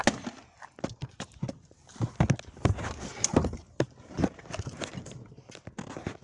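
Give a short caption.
Handling noise on a tablet being carried.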